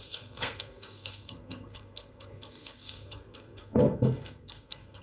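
Granulated sugar sprinkled by hand onto baked stollen loaves on baking parchment, a faint hiss of grains landing with small ticks. About three and a half seconds in come two sharp dull knocks in quick succession.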